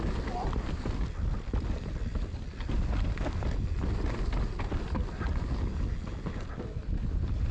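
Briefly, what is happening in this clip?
Mountain bike descending a dirt singletrack: tyres rolling over soil and leaves, with frequent clicks and rattles from the bike over bumps, and wind buffeting the action-camera microphone.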